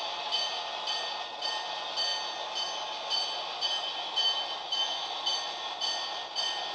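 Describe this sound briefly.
HO-scale model freight train rolling past on its track: wheels running on the rails with a steady rhythmic clicking and a high-pitched hum from the running gear.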